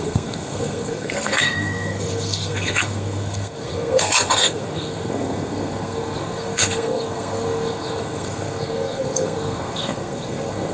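Cutlery clinking against metal plates and bowls during eating: a few scattered sharp clinks, with a quick cluster around the middle, over faint room tone.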